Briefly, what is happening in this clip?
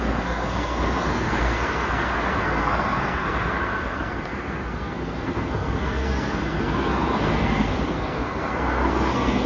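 Street traffic.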